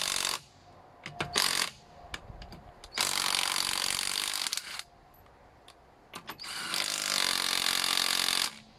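Makita DTW190 18 V cordless impact wrench running in bursts on a car's wheel bolts: a short run at the start, a brief one about one and a half seconds in, then two longer runs of about one and a half to two seconds each.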